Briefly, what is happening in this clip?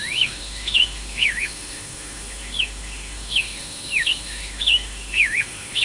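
Songbirds chirping and twittering in a rural meadow: many short call notes with a few fast trills, over a steady faint background.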